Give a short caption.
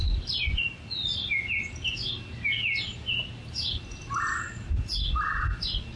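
Wild birds calling.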